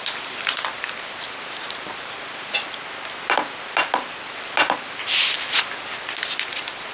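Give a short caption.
A cat eating from a saucer: many small irregular clicks and smacks of chewing and licking.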